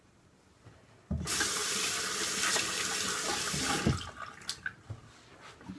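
A sink tap turned on, the water running steadily for nearly three seconds before it is shut off, with a low knock as it opens and as it closes.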